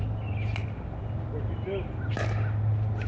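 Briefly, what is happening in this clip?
Pickleball paddles striking the ball in a rally.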